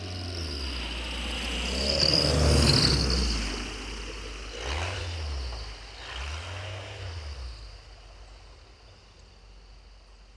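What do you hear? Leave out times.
Zenith 750 STOL light aircraft with a Viking 130 engine under takeoff power, its propeller drone fading as it climbs away.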